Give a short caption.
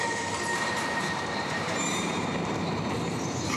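Soundtrack of a projection-mapping show: a dense, steady rumble with sustained high metallic tones that come and go.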